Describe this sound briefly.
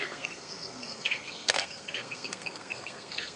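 Evening bush ambience: a steady high insect drone with birds chirping over and over.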